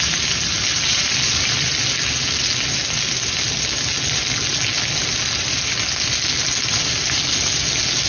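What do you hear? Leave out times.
Thick fish steaks sizzling steadily on a ridged griddle plate over a portable gas stove.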